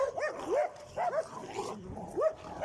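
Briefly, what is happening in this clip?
Several street dogs in a scuffle, barking, yelping and growling at one another in rapid overlapping calls.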